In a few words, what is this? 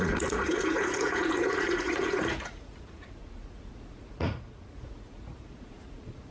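water dispenser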